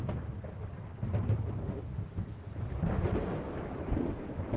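Low rumbling thunder over a steady rain-like hiss, swelling louder about three seconds in.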